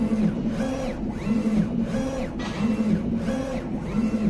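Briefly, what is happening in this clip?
UV flatbed printer printing onto an acrylic sheet.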